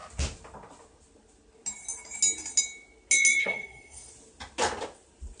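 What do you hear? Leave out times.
Household fridge opened and shut while milk is fetched from it.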